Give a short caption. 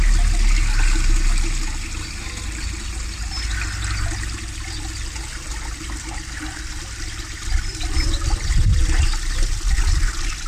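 Small rockery waterfall trickling steadily into a garden fish pond. Low rumbling on the microphone comes and goes.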